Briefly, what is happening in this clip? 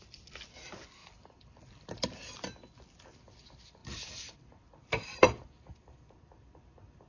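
A kitchen knife and a ceramic plate knocking and scraping while sliced boiled beef is moved from a wooden cutting board onto the plate: a few light knocks, a brief scrape.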